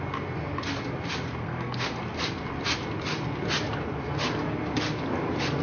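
Hand trigger spray bottle squirting wheel cleaner onto a car wheel: a quick run of short hisses, about two a second, starting about half a second in.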